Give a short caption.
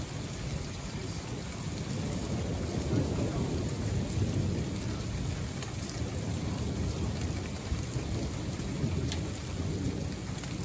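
Heavy rain falling steadily in a thunderstorm, with low rumbles of thunder that swell and fade several times.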